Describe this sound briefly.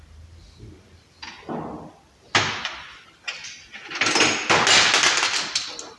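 Metal hand tools being picked up and put down on a steel workshop tool trolley.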